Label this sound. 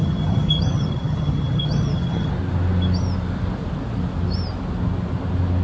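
bird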